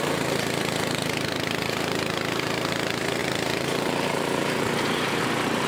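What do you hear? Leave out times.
Engine of a sugarcane juice crusher running steadily, its pitch shifting slightly from time to time.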